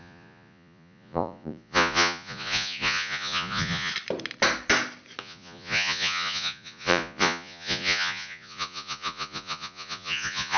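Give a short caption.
Eggs being beaten in a glass bowl.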